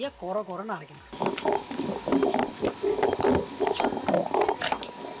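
Hand-turned stone grinder (aattukal) working wet idli batter: a rough, choppy run of stone grinding and batter squelching that starts about one and a half seconds in, after a brief bit of voice.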